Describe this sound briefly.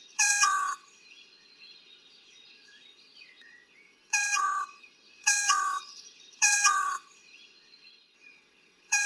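Carrion crow cawing.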